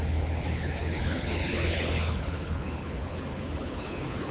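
Road traffic passing on a divided highway: a vehicle's tyre hiss swells and fades about two seconds in, over a steady low rumble.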